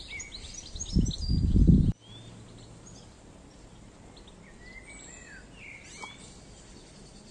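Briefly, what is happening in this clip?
Small birds chirping and singing, many short calls over each other, above an uneven low rumbling noise.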